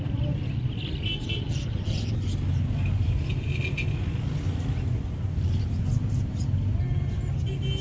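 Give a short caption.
Busy street-market din: a steady low rumble of traffic and voices, with several brief high-pitched sounds scattered over it.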